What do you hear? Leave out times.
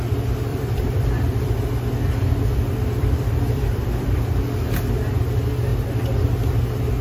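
Steady low rumble or hum.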